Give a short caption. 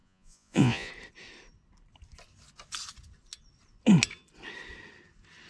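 A small pick tool scraping, rubbing and clicking against the plastic ABS sensor wire pin as it is pried out of its bracket, with a few louder sharp scrapes or snaps; the pin is stiff and hard to remove.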